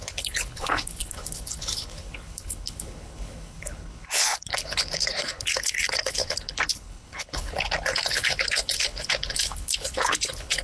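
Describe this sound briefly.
Close-miked chewing and crunching of mouthfuls of rice, kimchi and pickled vegetables, with wet mouth clicks.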